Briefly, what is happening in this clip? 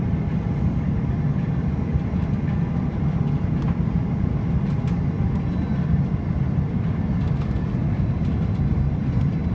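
Airbus A330-300 cabin noise on final approach: a steady low rumble of engines and airflow.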